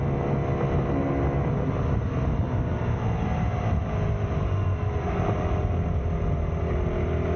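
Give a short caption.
Aprilia SX 125 supermoto's single-cylinder engine running under way.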